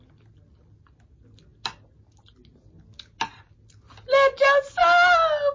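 A mouthful of food being chewed quietly, with two sharp clicks, then about four seconds in a woman's voice breaking into loud, drawn-out high-pitched sung notes.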